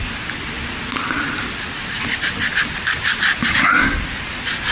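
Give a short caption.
Knife blade cutting through a Tephrocactus geometricus cactus segment.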